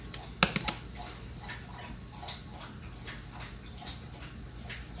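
A dog lapping water from its bowl: a steady run of quick, wet laps, about four or five a second, with a few sharper clicks about half a second in.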